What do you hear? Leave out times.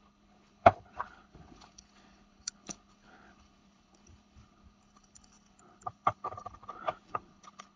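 Small steel lock parts of an antique percussion pocket pistol clicking, tapping and scraping together as the mainspring and its screw are fitted by hand and with a thin screwdriver. The clicks are irregular, with a few sharper ones among many light taps.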